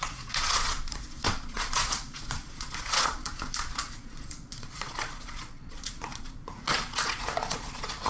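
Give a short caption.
Plastic shrink-wrap being torn and peeled off a sealed box of hockey cards, crinkling and crackling in irregular rips and rustles.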